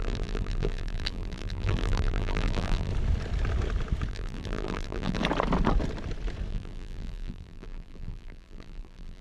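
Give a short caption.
Wind buffeting the microphone over the rumble and rattle of mountain-bike tyres rolling on a rough, stony track, with scattered knocks.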